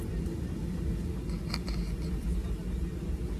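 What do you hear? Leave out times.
Steady low rumble heard inside the cabin of a Boeing 737-800 taxiing after landing, its engines at idle.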